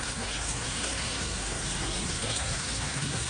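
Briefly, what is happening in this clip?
Water pouring steadily into a koi pond from a fountain spout and inlet pipes, a continuous trickling splash with small scattered splashes.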